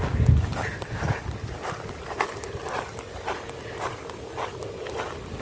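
Soft footsteps walking across a grass lawn, about two to three steps a second.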